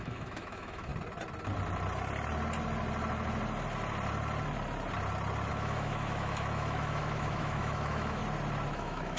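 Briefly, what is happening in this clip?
Swaraj 744 FE tractor's three-cylinder diesel engine running.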